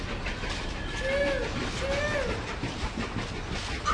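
Steam train chugging with a steady hiss, and two short toots that rise and fall, about a second apart.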